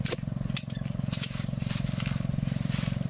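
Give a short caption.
A small engine running steadily with a low drone, and sharp clicks scattered through it from hand pruning shears snipping jackfruit twigs.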